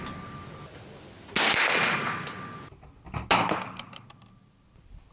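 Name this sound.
rifle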